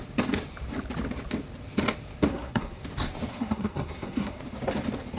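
Fingers working at freshly cut holes in the wall of a hard plastic Ridgid tool box: irregular clicks, taps and scrapes of plastic, several a second.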